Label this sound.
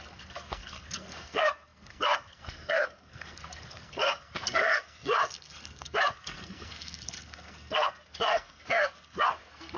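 dog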